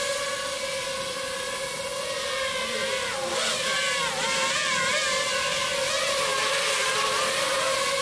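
Several quadcopter drones hovering close by, their propellers making a steady multi-pitched whine. A little over two and a half seconds in, some of the pitches dip and rise again for about a second and a half as the drones adjust position.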